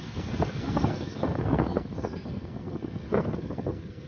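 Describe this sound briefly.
A van driving slowly along a road.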